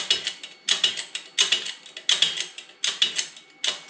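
Hand-pumped hydraulic shop press being worked in steady strokes, a burst of metallic clicking with each stroke, about six strokes at roughly one every 0.7 seconds.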